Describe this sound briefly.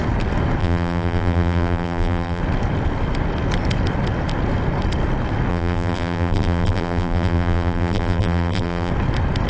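Wind buffeting the microphone of a camera mounted on a moving road bike, with the hum of the tyres on rough asphalt. Many small irregular clicks and rattles run through it.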